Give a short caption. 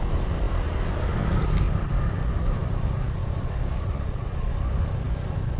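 Motorcycle engine running while being ridden, heard from the rider's seat with wind rumbling on the microphone.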